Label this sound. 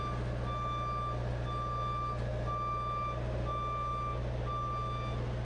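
backup alarm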